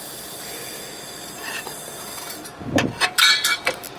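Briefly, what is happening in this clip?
IPG LightWELD XR handheld laser welder fusion-welding a 2 mm 5000-series aluminium T-joint with no filler wire.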